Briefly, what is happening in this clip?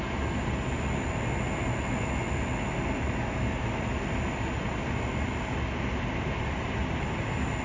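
Steady aircraft cabin noise: engine drone and rushing air heard from inside a flying aircraft, with a few faint constant whining tones over a deep rumble.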